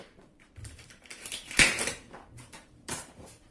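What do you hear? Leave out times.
Kitchen utensils and objects clattering while someone looks for a knife: several sharp knocks and clicks.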